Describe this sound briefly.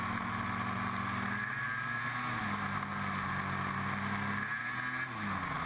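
Ski-Doo snowmobile engine running at a steady cruise.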